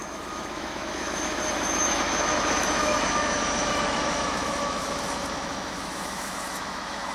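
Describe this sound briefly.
ČD class 754 diesel-electric locomotive hauling a passenger train past.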